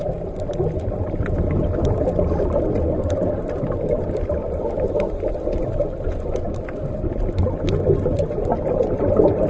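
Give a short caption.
Steady, muffled underwater noise picked up by a submerged action camera, with scattered faint clicks.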